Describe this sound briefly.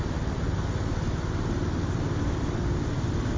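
Royal Enfield Classic 350's single-cylinder engine running steadily as the motorcycle is ridden at cruising speed.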